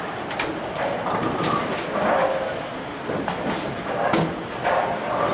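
Bowling alley din: scattered sharp clatters, like pins falling and balls striking on nearby lanes, over a steady background murmur of the hall.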